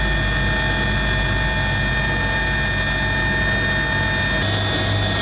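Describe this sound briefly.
Helicopter engine and rotor noise: a steady turbine whine over a pulsing low rotor throb.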